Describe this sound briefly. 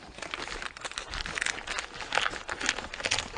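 Plastic packaging bag crinkling and rustling in quick, irregular crackles as a remote controller is pulled out and unwrapped.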